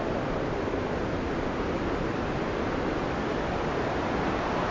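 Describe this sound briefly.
Storm wind and heavy sea.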